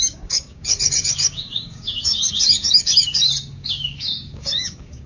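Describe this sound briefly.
Olive-backed sunbird (sogon) singing: runs of high, fast twittering trills and sharp chirps.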